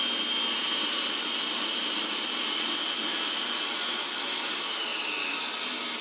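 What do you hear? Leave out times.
DeWalt DW744X 10-inch table saw with a Diablo 60-tooth blade switched on and running with a steady whine, its blade being raised up through a new zero-clearance insert to cut the insert's blade slot.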